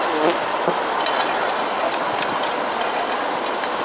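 Steady hiss of a gas canister camp stove's burner turned up high under an empty pan, with a few light clicks and taps, the sharpest about a second in.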